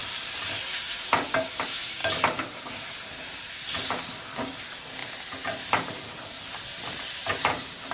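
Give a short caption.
Liver, onions and freshly added chopped tomatoes sizzling in a metal pot while a wooden spoon stirs them, scraping and knocking against the pot.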